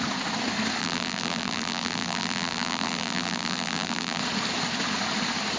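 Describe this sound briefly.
Water pouring steadily from three wall-mounted water descent (sheer-descent) spouts and splashing below, a continuous rush of water with a low hum underneath.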